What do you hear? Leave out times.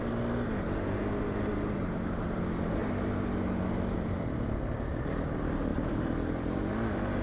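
Dirt bike engine running at low, slightly varying throttle, its pitch rising and dipping a little.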